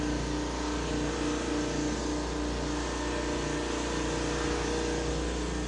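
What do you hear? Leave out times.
Carpet steam-cleaning (hot-water extraction) machine running with a steady hum while its floor wand is drawn across the carpet, sucking up water.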